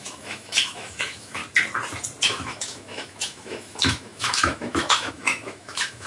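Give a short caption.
Rice and dal eaten by hand.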